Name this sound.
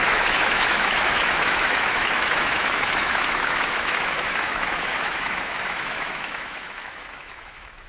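applause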